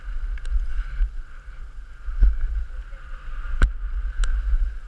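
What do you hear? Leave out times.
Wind buffeting the camera's microphone as it travels down a ski slope, a low rumble that swells and fades, over the hiss of skis sliding on packed snow, with a few sharp clicks.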